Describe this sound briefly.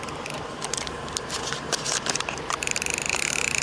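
Line-out clicker of an Okuma Tesoro conventional reel sounding as line is pulled off the spool.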